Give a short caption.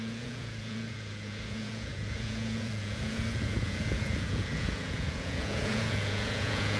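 Four-wheel-drive engines working slowly up a steep rocky track, the engine note rising and falling with the throttle. First a Toyota LandCruiser is heard.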